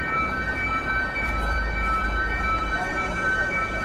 Rijeka, Croatia, ShopAlarm - StreetSundayAlarm - AWARE - Loud part from 1:30